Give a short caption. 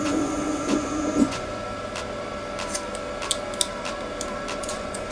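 Motorized force-test stand driving a scalpel blade down into raw beef.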